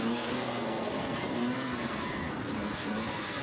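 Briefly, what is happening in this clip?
Two-stroke dirt bike engine revving hard, its pitch climbing and dropping back over and over as the throttle is worked and the gears change.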